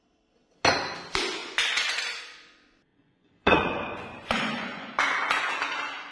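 Six sharp ringing crashes in two groups of three, the first group about half a second in and the second near the middle, each ringing bright and dying away over about a second, like glass or china being struck.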